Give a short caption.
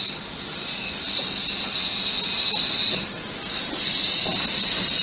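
Replica 4-4-0 steam locomotive moving slowly, steam hissing out of its open cylinder cocks in long hisses with short breaks between them.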